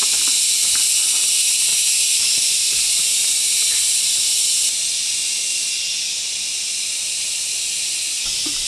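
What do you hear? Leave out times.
A loud, steady, high-pitched chorus of forest insects, with faint footsteps crunching on leaf litter and undergrowth underneath.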